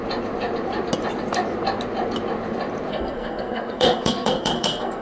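Wooden spatula stirring tamarind rice in a stainless steel bowl: faint scraping and light ticks, then about six sharp clicks in quick succession about four seconds in as the spatula knocks against the steel bowl.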